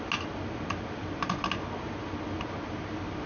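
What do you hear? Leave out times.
Scattered light clicks and ticks, about eight of them.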